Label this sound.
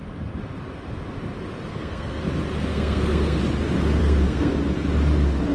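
train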